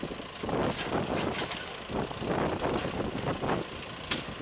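Farm tractor's diesel engine running as its front loader shoves a pile of fallen tree branches along the road, with brushwood scraping and crackling.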